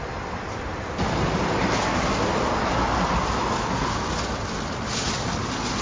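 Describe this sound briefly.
Steady street traffic noise.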